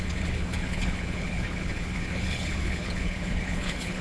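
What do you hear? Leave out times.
Fishing boat's engine running steadily, with a thin, high steady whine over the low hum. A few sharp clacks from crabs being handled on deck.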